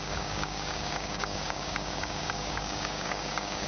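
Steady aircraft engine noise with a low hum, and a light tick repeating about four times a second.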